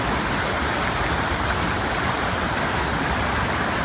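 Creek water flowing over rocks, a steady rushing without breaks.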